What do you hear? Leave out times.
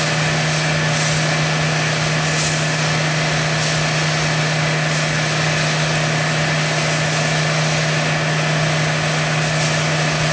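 Hydraulic loading system running a cyclic fatigue test: a steady machine hum with one constant low tone and a hiss of pump noise over it.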